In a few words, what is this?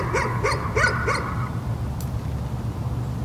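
dog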